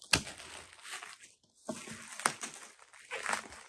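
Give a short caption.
Plastic bubble wrap and tape crinkling and rustling as a wrapped package is handled, with scattered sharp clicks.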